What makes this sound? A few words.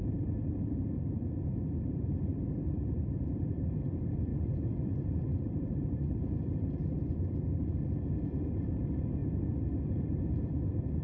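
airliner cabin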